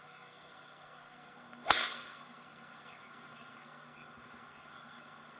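A golf club striking a ball in a full swing: one sharp crack about one and a half seconds in, with a brief ringing after it.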